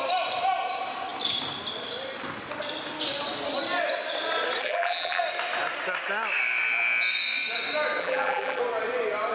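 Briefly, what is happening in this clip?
Live basketball play in an echoing gymnasium: a basketball dribbling and bouncing on the hardwood floor with many short knocks, under steady shouting from players and onlookers.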